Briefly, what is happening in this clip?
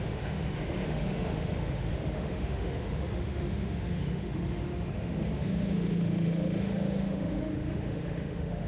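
Road traffic running steadily.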